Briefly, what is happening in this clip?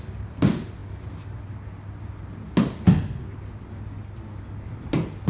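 Aikido breakfalls.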